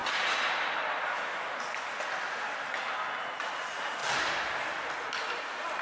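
Ice hockey game heard from the rink stands: skate blades scraping the ice in short hissing swells, sharp clacks of sticks and puck about once a second, and spectators talking underneath.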